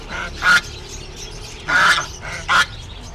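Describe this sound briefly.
Caged white domestic ducks quacking.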